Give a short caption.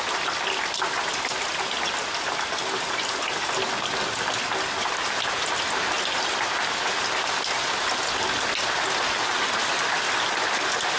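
Steady summer rain falling, with scattered sharp taps of drops striking nearby surfaces.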